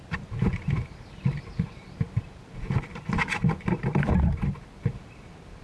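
Irregular knocks, scrapes and rustles of a chipmunk shifting about inside a small wooden feeder box right by the microphone, busiest from about three to four and a half seconds in.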